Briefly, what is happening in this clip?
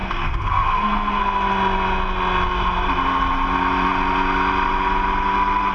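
2013 Yamaha YZF-R6's inline-four engine running steadily at road speed, with wind and road noise.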